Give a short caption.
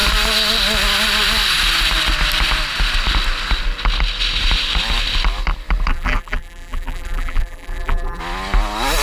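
Small two-stroke motocross bike engine, a KTM 65, revving up and falling back over and over.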